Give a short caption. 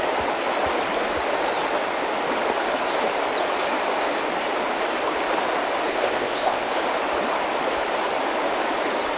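Shallow stream flowing over stones and riffles, a steady rush of running water.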